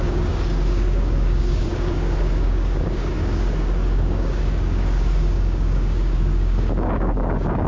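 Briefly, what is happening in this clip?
Wind buffeting the microphone over the steady drone of a dive boat's engine and the hiss of its wake churning alongside.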